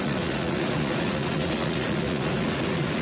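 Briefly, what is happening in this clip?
A steady low mechanical hum, like a fan.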